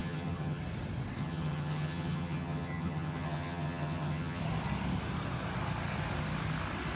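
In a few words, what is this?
traffic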